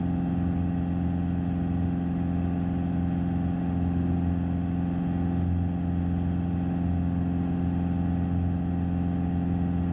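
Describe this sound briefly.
Cessna 172SP's four-cylinder Lycoming IO-360 engine and propeller running steadily at cruise power, a constant droning hum heard inside the cockpit with airflow noise over it.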